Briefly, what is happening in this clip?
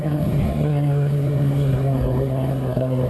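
Ford Sierra rallycross car's engine at racing pace, heard from inside the cabin: the revs climb and fall again and again as the driver accelerates, lifts and shifts.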